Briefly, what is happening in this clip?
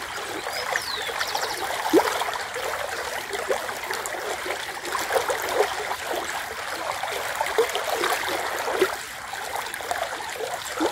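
Shallow river running over rocks and around a fallen log: a steady babble of water full of small gurgles and splashes.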